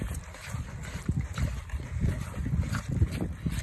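A wire whisk stirring a thick cornstarch-and-baking-soda paste in a plastic bowl: irregular soft knocks and scrapes. Under it runs a low rumble of wind on the microphone.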